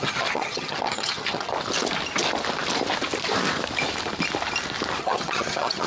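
Irregular footsteps with scattered light knocks and clatter.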